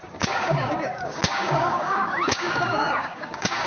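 Four sharp cracking blows about a second apart, one performer striking another in a staged comic beating, with voices between the strikes.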